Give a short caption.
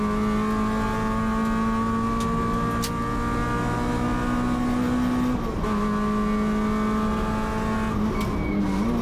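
Peugeot 306 Group A rally car engine heard from inside the cockpit, accelerating hard through the gears.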